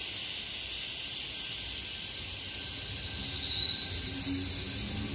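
Sydney Trains Tangara electric train departing, a loud, high hiss with a thin whine that dips and climbs back up about three and a half seconds in, over a low rumble.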